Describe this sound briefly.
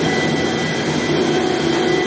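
Drill-pipe induction hardening and tempering line running: steady industrial machine noise with a constant high-pitched whine over a rumble.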